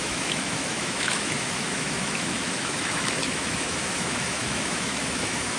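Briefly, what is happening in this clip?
Steady hiss of background noise.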